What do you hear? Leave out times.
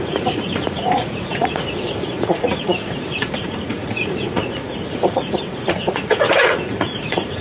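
A flock of domestic hens clucking on and off as they feed.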